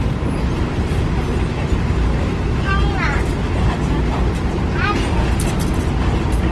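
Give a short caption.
Steady low rumble of a passenger railroad coach running through a rail tunnel, heard from inside the car.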